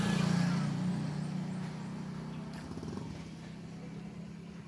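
A motor vehicle's engine passing on the road, a steady hum that is loudest at the start and fades away over the next few seconds.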